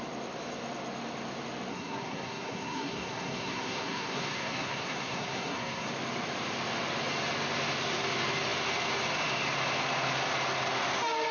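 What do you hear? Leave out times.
Multi-tone locomotive horn.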